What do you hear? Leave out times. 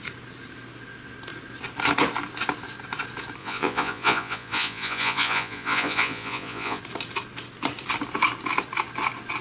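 Hard plastic parts of a robot vacuum's dust-bin container being handled and pulled apart: scattered clicks, knocks and rattles.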